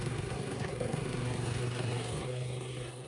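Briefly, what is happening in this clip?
AGT Industrial QH12 mini excavator's small engine running steadily under hydraulic load while the machine digs and travels, its pitch shifting slightly as the load changes.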